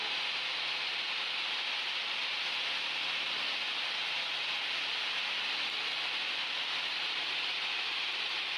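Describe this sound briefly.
Cabin noise of a Cessna 172P Skyhawk in flight: its four-cylinder Lycoming engine and propeller drone steadily under a strong, even hiss.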